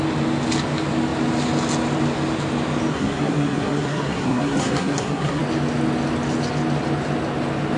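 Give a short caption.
Steady low engine drone with several held tones, unchanging throughout, with a few faint clicks.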